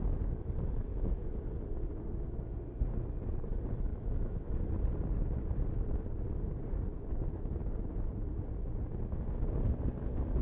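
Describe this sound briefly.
Wind rumbling on a helmet-mounted microphone over the BMW R1150GS's boxer-twin engine.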